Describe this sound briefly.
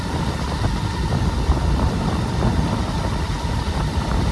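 Sinclair C5's electric motor whirring steadily, running on about 13 volts from its lithium battery, a thin steady whine over the low rumble of the tyres rolling on a tarmac path.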